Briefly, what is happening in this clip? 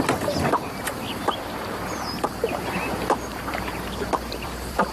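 A person making sharp tongue clucks to call an alligator, about ten short clicks at uneven intervals.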